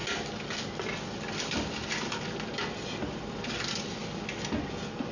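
A spoon stirring inside a stainless steel stockpot, clinking and scraping against the metal at irregular moments, a few times a second.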